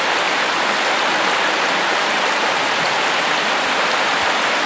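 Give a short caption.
Shallow rocky river rushing over stones, a steady rush of water.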